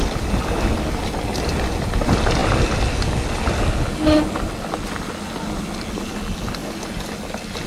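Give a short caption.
Wind rushing over an action camera's microphone while a mountain bike rolls along a dirt singletrack, with steady tyre and frame rumble.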